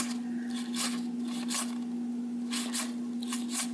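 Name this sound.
trading cards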